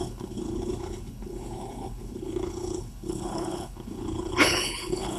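Domestic cat purring close by, a soft steady rumble that swells and breaks about once a second with its breaths, while it begs for food. A short sharp noise comes about four and a half seconds in.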